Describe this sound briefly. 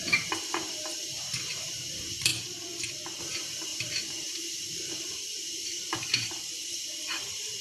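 A fork clicking and scraping against a dish in scattered light taps while cooked chicken is shredded, over a steady hiss.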